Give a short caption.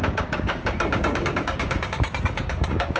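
Hydraulic breaker on an excavator's arm hammering hard rock in a rapid, even train of blows, over the low running of the excavator's engine. The rock is not cracking off under the hammering.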